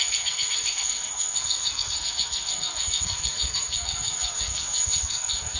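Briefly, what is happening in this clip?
Insects chirping steadily.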